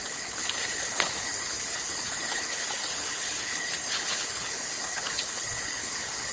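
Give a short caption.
Shallow stream water running and trickling, under a steady high-pitched chirring of night insects.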